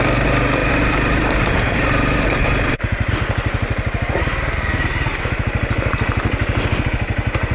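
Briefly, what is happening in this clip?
Honda CRF250L's single-cylinder four-stroke engine running as the bike is ridden over gravel and dirt.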